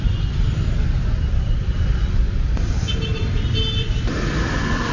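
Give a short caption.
Busy bus-stand traffic in the rain: vehicle engines run with a steady low rumble under a wash of noise.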